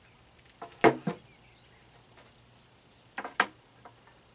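Short knocks and clunks of a handheld electric jigsaw being handled and set down on a plywood board: a group of three about half a second in, the loudest, and another group of three about three seconds in.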